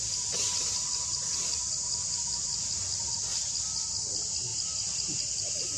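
Steady, high-pitched insect chorus with a fast, even pulsing. A single sharp click sounds less than half a second in.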